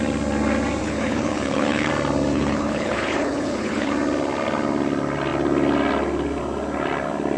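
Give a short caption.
Propeller aircraft engine droning steadily, a many-toned hum whose overtones slowly sweep up and down.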